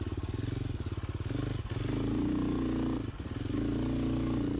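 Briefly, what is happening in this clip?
KTM 350 XC-F single-cylinder four-stroke dirt bike engine running under constantly changing throttle. The pitch rises and falls.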